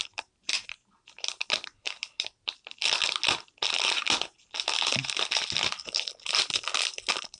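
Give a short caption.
Foil Pokémon booster pack wrapper being crinkled and torn open by hand, in irregular bursts of crackling with short pauses.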